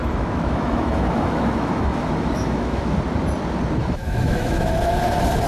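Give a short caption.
Monorail trains running on elevated track, with street traffic noise around them.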